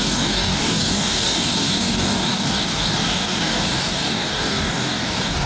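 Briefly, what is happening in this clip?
Light helicopter coming in to land and hovering: a continuous steady rotor and turbine engine noise.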